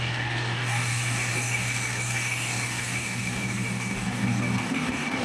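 Metal lathe running, a steady motor hum with a high tone, while the tool takes the final turning pass on the diameter of a cast cylinder head. A brighter cutting hiss comes in about half a second in. Near the end the motor hum stops and the spindle runs down, with a sharp click.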